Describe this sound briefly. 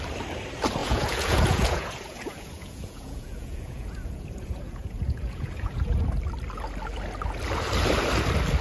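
Small sea waves lapping and washing over a rocky, seaweed-covered shore close to the microphone, with wind buffeting the microphone.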